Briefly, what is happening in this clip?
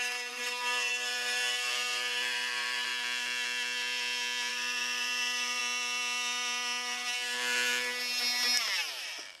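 Corded Bosch oscillating multi-tool running with a carbide blade, cutting through the epoxy bond of a carbon fiber panel seam.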